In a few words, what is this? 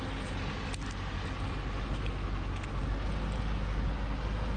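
truck engine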